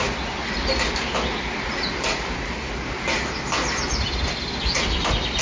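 Steady rain falling, with sharp ticks scattered irregularly through it and a few short, high bird-like chirps.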